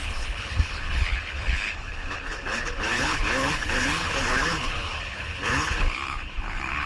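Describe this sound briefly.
Yamaha YZ250 two-stroke motocross engine under race throttle, its pitch rising and falling again and again through gear changes.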